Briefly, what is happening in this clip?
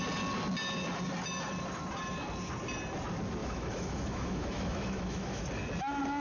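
Norfolk & Western No. 475 steam locomotive and its passenger coaches rolling past close by, a loud steady rumble and clatter of running gear and wheels on rail.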